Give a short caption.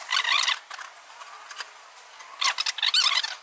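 Small hand frame saw cutting a thin wooden stick held in a clamp: quick rasping strokes in three runs with short pauses between them.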